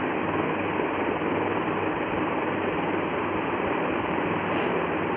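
Steady background noise with no speech: an even hiss with a faint low hum underneath, unchanging throughout.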